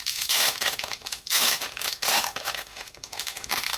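Plastic wrapper of a Mosaic basketball card pack being torn open and crinkled by hand, in a run of short rustling bursts, the loudest about one and a half seconds in.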